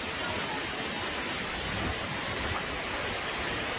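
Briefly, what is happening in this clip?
Heavy rain mixed with hail pelting a street and pavement in a hailstorm: a dense, steady hiss.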